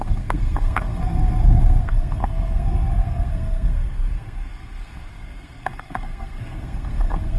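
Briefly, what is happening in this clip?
Wind buffeting a camera mounted on a flying kitesurfing kite.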